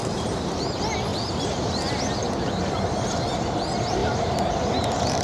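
Birds chirping in a garden, short rising-and-falling chirps about twice a second, over a steady low background hubbub.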